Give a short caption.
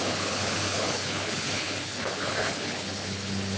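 Car wash pressure wand spraying water onto a car's wheels and front bumper: a steady loud hiss of the jet striking tyre, rim and paint, with a low steady hum underneath.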